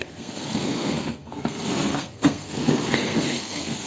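Clear plastic packing bag around a printer rustling and crinkling as the wrapped printer is handled and shifted, in uneven scraping rustles with brief pauses.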